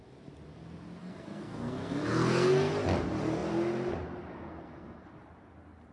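Lamborghini Urus's twin-turbo V8 accelerating hard away from a standstill, its engine note rising, dropping at a gear change about two and a half seconds in, then rising again and fading as the car drives off.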